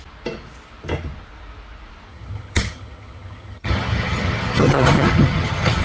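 A few faint clicks over near silence, then a steady low hum starts suddenly, with one sharp knock followed by a few smaller taps, from a square steel bar being handled against a wooden workbench.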